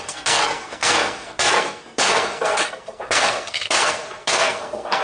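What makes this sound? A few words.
metal clanging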